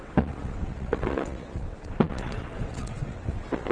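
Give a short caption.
Aerial firework shells bursting.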